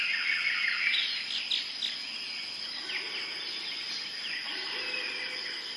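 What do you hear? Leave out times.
Tropical forest ambience: many birds chirping and trilling over a steady high insect hum.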